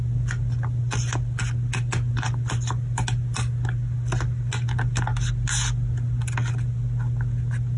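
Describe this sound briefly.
A small square of origami paper being folded and creased by hand: irregular crisp ticks and crackles.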